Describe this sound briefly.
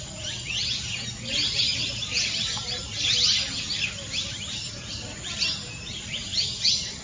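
Birds chirping in a dense, rapid, continuous chorus of short high-pitched notes.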